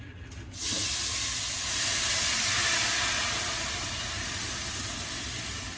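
Food hitting a hot pan and sizzling. The sizzle starts suddenly about a second in, swells, then slowly dies down.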